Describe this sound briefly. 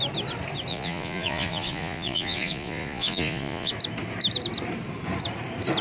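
Baby chicks peeping: many short, high chirps, coming in quick runs.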